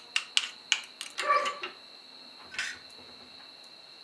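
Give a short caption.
A metal spoon clicking and scraping against a small bowl and a steel plate as mayonnaise is scooped out and dropped onto a roll.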